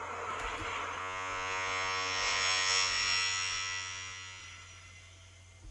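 A long rushing whoosh that swells to a peak about two and a half seconds in and then fades away, over a steady low hum.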